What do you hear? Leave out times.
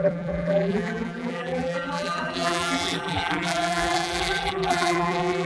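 Superbike engine in a highway roll-on drag race.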